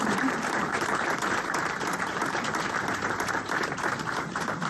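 A small crowd of people applauding: many hands clapping at once in a dense, steady patter.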